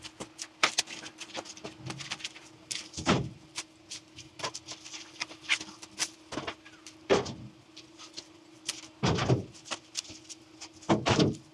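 Irregular knocks and clunks, four of them heavier, over a steady low hum.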